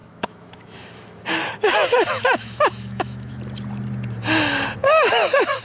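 Excited voices without words: quick bursts of high, rising-and-falling whoops or laughter, twice, with a long low steady 'ooh' between them. A couple of sharp clicks come near the start.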